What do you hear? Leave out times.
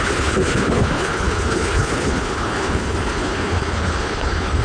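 Steady wind buffeting the microphone on the deck of the MV Coho ferry under way, over water rushing along the hull, with a low rumble beneath.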